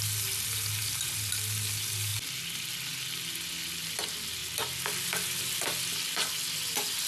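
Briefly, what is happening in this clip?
Chopped vegetables sizzling in oil in a non-stick frying pan.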